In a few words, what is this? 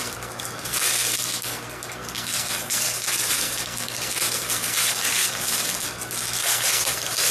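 plastic bag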